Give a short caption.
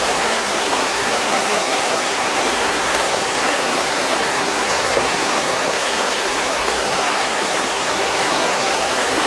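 Steady rush of a fast, shallow river running over stones and around a wading angler's legs.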